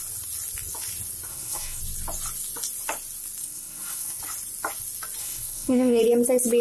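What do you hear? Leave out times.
Diced beetroot and carrot frying in oil in a non-stick pan: a low, steady sizzle with scattered scrapes and taps as a wooden spatula stirs the vegetables.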